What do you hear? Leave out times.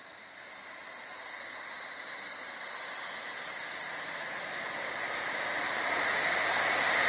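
Pair of diesel locomotives, DRS Class 57 No. 57007 leading Class 37 No. 37419, passing at line speed.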